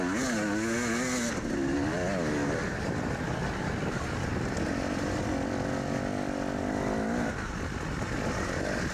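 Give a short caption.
Enduro dirt bike engine, heard from the rider's helmet as the bike is ridden, revving up and falling back again and again with the throttle.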